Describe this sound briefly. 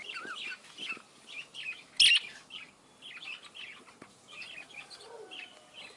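Several budgerigars chirping and chattering in quick, high-pitched bursts, with a couple of sharp clicks in between.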